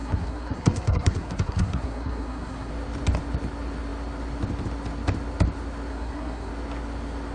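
Typing on a computer keyboard: a quick run of key clicks in the first two seconds, then a few single clicks further on, over a steady low hum.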